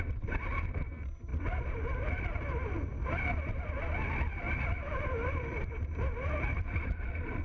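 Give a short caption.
RC rock crawler's electric motor and geared drivetrain whining, heard up close from on board, the pitch wavering up and down with the throttle over a steady low rumble.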